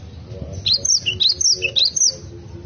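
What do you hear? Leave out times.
Cinereous tit (gelatik batu) calling.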